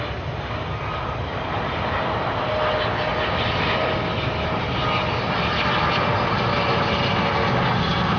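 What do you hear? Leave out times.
Jet airliner's engines passing, with a steady whine whose pitch slowly falls.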